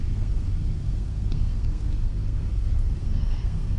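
Steady low rumble with no speech, broken by a few faint clicks.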